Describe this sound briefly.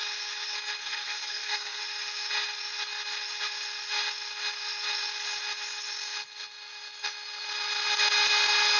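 Delta band saw running and cutting a circle out of a scrap MDF board, a steady machine sound.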